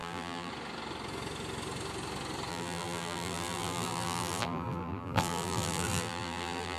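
Swaraj 855 tractor's diesel engine running steadily, with a single sharp click about halfway through.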